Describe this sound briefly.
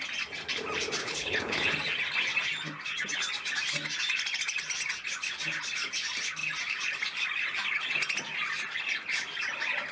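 A flock of budgerigars chattering and squawking all at once, a dense, unbroken warble of many birds calling together.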